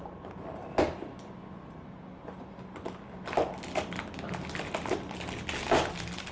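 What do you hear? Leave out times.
A cardboard advent calendar and a small wrapped plastic toy figure being opened by hand.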